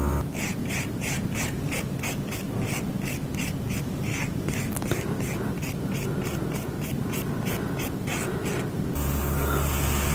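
Buffer block rubbed quickly back and forth over a gel-polished nail tip, a faint, even scrubbing at about three strokes a second that stops about eight and a half seconds in.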